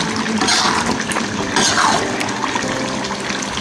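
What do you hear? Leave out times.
A spatula stirring beef curry with potatoes in a metal karahi over a gas flame: the curry sizzles steadily while the spatula scrapes against the pan in a handful of sharp strokes.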